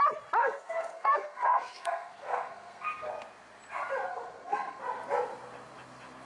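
Dog barking close by: four loud, sharp barks in quick succession in the first two seconds, then weaker barks and yips that fade out about five and a half seconds in.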